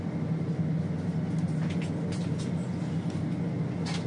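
A steady low hum, with a few faint clicks and light taps.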